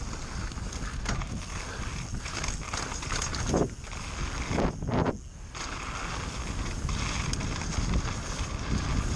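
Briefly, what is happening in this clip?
Giant Reign mountain bike descending a wet, rocky dirt trail: tyres rumbling over dirt and gravel, wind on the microphone, and constant knocks and rattles from the bike over the bumps, with a few brief lulls.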